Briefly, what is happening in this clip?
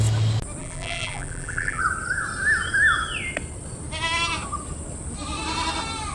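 Goats bleating.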